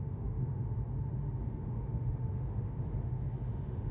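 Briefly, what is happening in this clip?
Steady low rumble of a car in motion, heard from inside the cabin: engine and tyre noise on the road.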